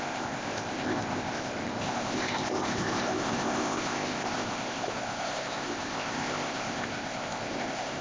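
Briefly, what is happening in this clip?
Small sea waves breaking and washing up a sandy beach.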